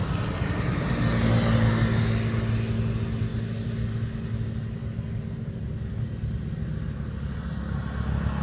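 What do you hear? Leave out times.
Road vehicles passing on a nearby paved road, each going by with a rising and fading engine hum.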